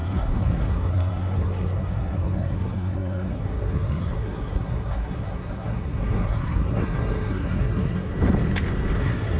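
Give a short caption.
Diesel engines of a Caterpillar hydraulic excavator and a Scania dump truck running steadily as the excavator swings and works its bucket.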